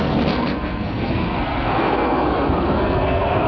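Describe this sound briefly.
Loud jet noise from a Saab Gripen fighter's afterburning turbofan engine as it flies past in a display.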